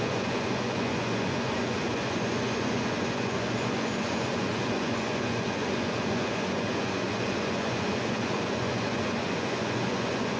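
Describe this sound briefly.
LRT train standing at the platform, its onboard equipment humming steadily with a faint high whine.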